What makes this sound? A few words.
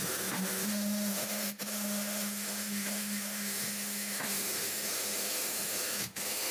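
power tool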